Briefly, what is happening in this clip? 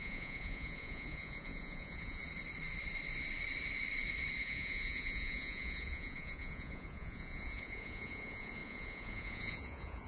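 Steady chorus of insects shrilling, its pitch and level shifting abruptly several times.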